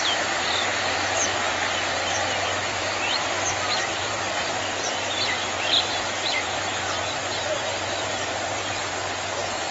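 Birds chirping now and then, short separate calls over a faint steady outdoor hiss.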